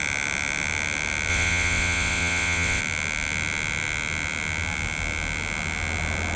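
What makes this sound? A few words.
laptop fan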